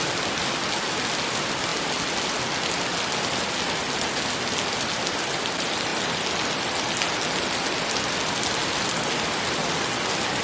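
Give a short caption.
Rain falling steadily on wet pavement and puddles: an even, unbroken hiss of many drops, strongest in the upper range.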